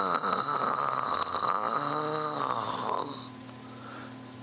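An exaggerated comic snore, a fluttering rattle that lasts about three seconds with a drawn-out tone rising and falling in the middle, then stops.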